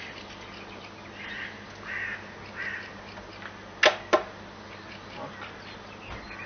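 Two sharp plastic clicks about a third of a second apart, from IQOS heated-tobacco devices and a stick inserter being handled at the table, over a quiet steady background hum.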